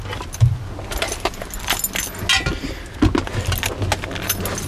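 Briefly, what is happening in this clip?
Metallic clicks and clatter as aerosol spray cans are picked up and handled in a car's footwell, in scattered short knocks.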